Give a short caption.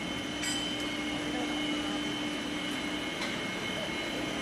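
PVC marble sheet extrusion line running: a steady machine drone with a constant low hum and a fainter high whine.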